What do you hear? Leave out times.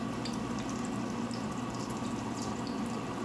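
Whole spices (fennel seeds, bay leaves, star anise) frying gently in hot ghee in a stainless steel pot, a soft steady sizzle. A few light clicks later on come from a wooden spoon stirring in the pot.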